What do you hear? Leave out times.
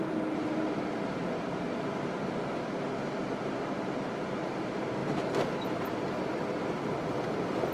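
Steady road and engine noise inside a moving car's cabin, with a few light clicks scattered through it.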